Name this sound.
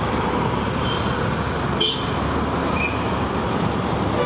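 street traffic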